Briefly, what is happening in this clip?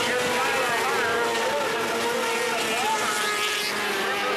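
Several micro sprint cars running laps on a dirt oval, their high-revving motorcycle engines overlapping and rising and falling in pitch as they go through the turns and down the straights.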